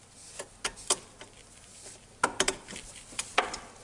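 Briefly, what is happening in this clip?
Light clicks and knocks of a hand tool and gloved hand tightening a hose clamp on a supercharger intake hose.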